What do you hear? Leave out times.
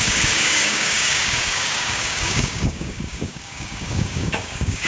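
Gusty wind buffeting the microphone, with stretches of steady hiss from steam locomotives standing in steam.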